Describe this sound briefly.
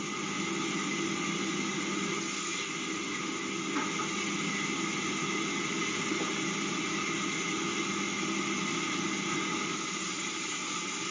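Sawmill saw running steadily as a worker feeds timber through it, with stretches of higher hiss that come and go as the blade cuts wood.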